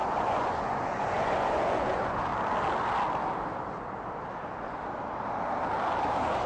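Road traffic passing close by on a dual carriageway bridge: a steady rush of tyre and engine noise that swells twice and eases in between.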